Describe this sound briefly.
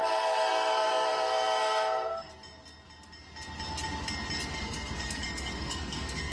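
CSX diesel freight locomotive's air horn sounding for a grade crossing.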